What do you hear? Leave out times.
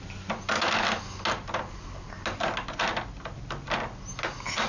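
Plastic clicking and clattering from a Fisher-Price activity cube as a baby pats it and works its ridged roller buttons: a run of irregular sharp clicks.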